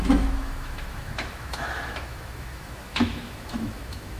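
A 3/8-inch ratchet with a 14 mm socket working loose the drain plug on a Kubota L4701 tractor's rear axle housing: several separate clicks, irregularly spaced.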